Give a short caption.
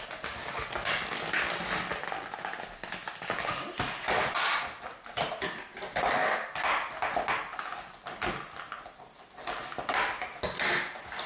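Scissors cutting and prying into a cardboard toy box, with the cardboard scraping, tearing and knocking in irregular bursts; the packaging is hard to open.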